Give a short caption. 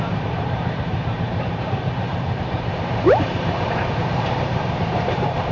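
An Indian Railways express coach running along the track, heard from its open doorway.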